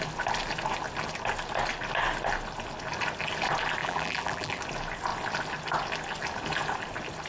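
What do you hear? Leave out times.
A plastic spoon stirring a thick turkey stew in a stainless steel pan: soft, irregular scrapes and knocks against the pan.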